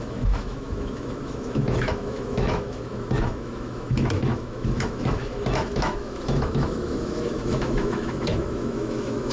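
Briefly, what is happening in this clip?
Hand-tool work on rotted floor framing: irregular knocks, clacks and scraping of tools against wood and debris, with a low steady hum underneath.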